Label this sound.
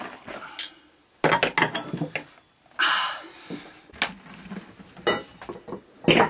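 hand tools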